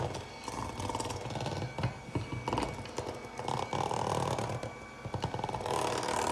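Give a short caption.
Electric hand mixer running steadily on speed three, its beaters churning thick cookie dough and clattering against a stainless steel bowl.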